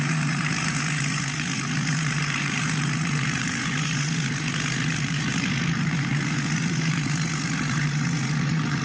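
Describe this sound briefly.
Rice combine harvester's diesel engine running steadily while it cuts and threshes rice. A constant low hum sits under a broad rush of machinery noise, with a faint high whine.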